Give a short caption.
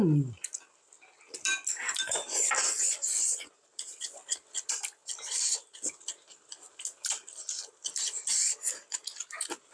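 Two people eating dumpling hot pot: chopsticks and spoons clicking against bowls and a steel pot, with slurps of hot broth and chewing between the clicks.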